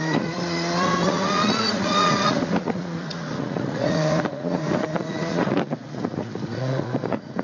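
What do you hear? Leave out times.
Mazda Miata's four-cylinder engine revving up and down hard through an autocross run, heard from inside the open-top cockpit with wind noise.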